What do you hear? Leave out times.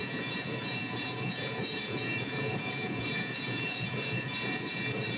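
Brass temple bells rung continuously for the aarti: a dense, unbroken metallic clanging with several steady ringing tones held over it.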